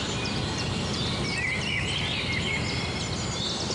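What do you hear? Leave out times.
Several songbirds chirping and trilling in forest, over a steady low background noise.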